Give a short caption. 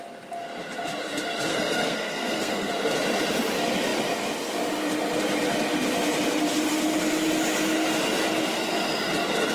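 A JR East 205-series electric train passing over a level crossing, its wheels clattering on the rails.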